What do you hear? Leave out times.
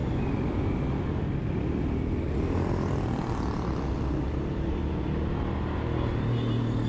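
Steady rushing road and wind noise while riding a bicycle among motor traffic, with the engines of passing vehicles humming underneath.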